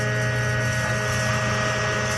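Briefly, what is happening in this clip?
Steady drone of a tanker's machinery running during liquid cargo discharge: a constant low hum with several steady higher tones over it, unchanging throughout.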